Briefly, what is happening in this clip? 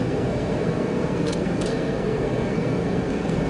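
Steady low rumble inside a car with its engine running.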